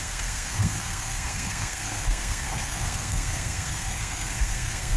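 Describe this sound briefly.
Steady rain falling in a thunderstorm, an even hiss throughout.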